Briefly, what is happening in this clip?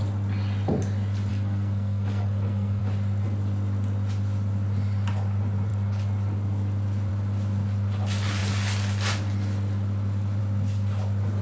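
Steady low electrical hum.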